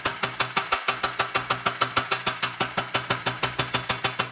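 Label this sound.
power hammer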